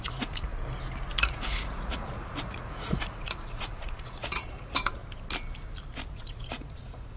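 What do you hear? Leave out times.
A person eating miso soup of cooked greens and onion with chopsticks from a small pan: chewing, with scattered light clicks of the chopsticks against the pan.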